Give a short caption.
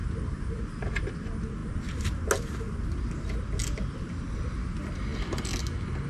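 Hand tool clicking and clinking against metal as bolts are worked on top of a Ford 302 V8 engine on an engine stand. About half a dozen short, sharp clinks are spread through.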